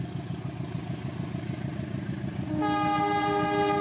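CC 203 diesel-electric locomotive running with a steady low rumble as it approaches, then about two and a half seconds in its horn starts abruptly and is held.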